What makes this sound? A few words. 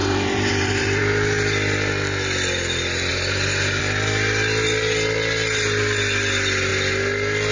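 brush cutter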